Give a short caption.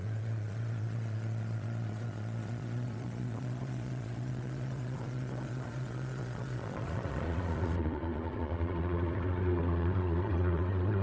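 1996 Force 120 HP inline four-cylinder two-stroke outboard running under way at speed.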